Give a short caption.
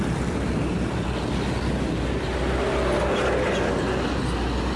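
Heavy diesel trucks climbing a steep grade, their engines working under load, with passing cars and motorbikes in steady roadside traffic.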